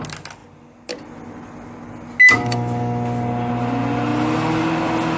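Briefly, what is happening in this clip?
Microwave oven being loaded and started: a run of knocks and clunks.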